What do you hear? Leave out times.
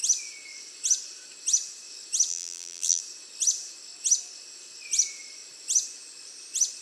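Hummingbird calling.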